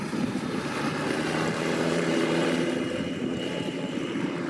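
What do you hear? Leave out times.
Rotax 912 four-cylinder four-stroke engine of a Tanarg trike ultralight running steadily, turning its three-bladed composite propeller.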